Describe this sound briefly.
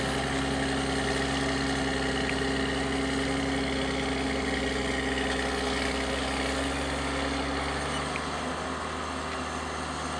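Dvořák PB400 tractor engine running steadily as the tractor pulls a wide mounted plough through the field.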